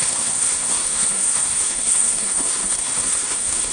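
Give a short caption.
Band saw running steadily while it rips dry teak offcuts into 2 cm boards. Its sound changes in tone several times as the wood is fed through the blade.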